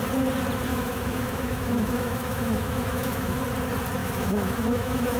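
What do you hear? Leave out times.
A mass of honeybees buzzing in a frenzy at a hive entrance during a robbing attack, robber bees trying to force their way in while the colony fights them off. A steady hum, with single bees buzzing close past now and then.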